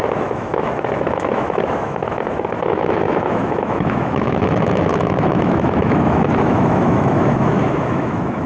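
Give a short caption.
Distant fireworks display going off.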